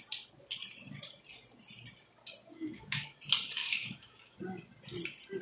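Martial-arts sticks swung fast through the air, making an irregular run of short swishes, several a second, the sharpest about three seconds in and again near the end, with soft low thumps in between.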